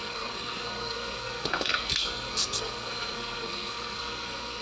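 Handling noise on the workbench: a quick cluster of sharp clicks and taps about two seconds in, then two lighter taps, as the tweezers and hand tools are put down. A steady hiss runs underneath.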